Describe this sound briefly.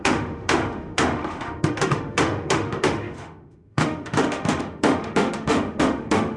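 A rock hammer striking the thin galvanized steel wall panel and channel at the base of a metal wall, knocking the bent sheet in to close a gap.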